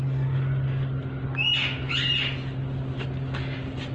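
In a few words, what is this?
parakeet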